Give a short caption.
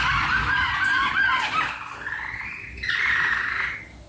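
Small caged pet birds chirping and twittering.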